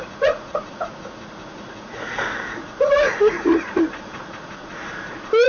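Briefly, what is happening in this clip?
A person laughing loudly in two bouts of rapid, evenly spaced "ha" syllables.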